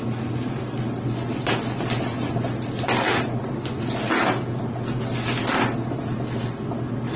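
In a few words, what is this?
bubble wrap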